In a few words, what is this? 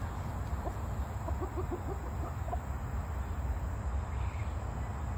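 rooster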